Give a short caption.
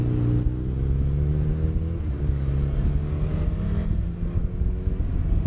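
Motorcycle engine running as the bike pulls away and picks up speed.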